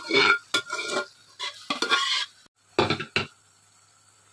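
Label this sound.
spatula and pot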